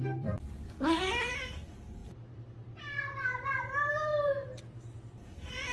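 Domestic cats meowing: a short rising meow, then a long, wavering yowl, then another rising meow near the end.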